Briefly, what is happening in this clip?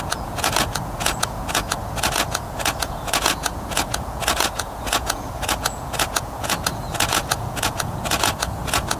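Canon 80D DSLR shutter clicking over and over.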